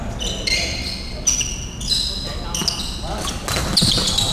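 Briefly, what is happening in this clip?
Badminton doubles rally in a large hall: sharp cracks of rackets striking the shuttlecock at irregular intervals, with footsteps and shoe squeaks on the wooden court floor, all echoing in the hall.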